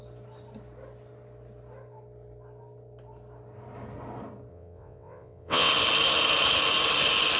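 Consul 7.5 kg top-loading washing machine running with a steady motor hum. About six seconds in, a sudden, very loud scraping noise breaks out from the drive mechanism and keeps going; the repairman takes it for something disengaging inside the transmission.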